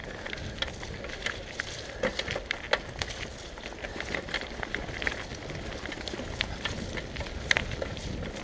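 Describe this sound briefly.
Mountain bike rolling fast over a rough dirt and gravel trail: a steady low rumble from the tyres, with frequent irregular clicks and rattles as the bike runs over stones and bumps.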